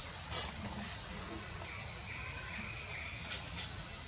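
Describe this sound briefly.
A steady, high-pitched chorus of insects, unbroken throughout.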